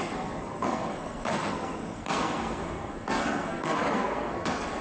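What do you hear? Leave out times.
Beach tennis paddles striking the ball in a fast rally: about nine sharp pops at an uneven pace, each trailing a short echo off the hall.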